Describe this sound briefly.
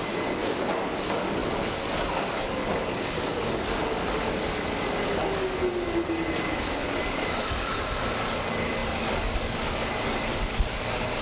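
R46 subway train pulling into the station and slowing to a stop.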